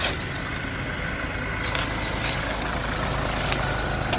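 Hyundai Terracan SUV's engine running at low revs as it crawls down a steep dirt trail, growing slowly louder as it draws near. A few faint clicks are heard along the way.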